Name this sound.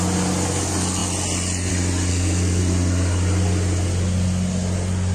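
motor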